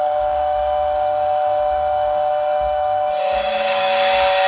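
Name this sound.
toy train whistle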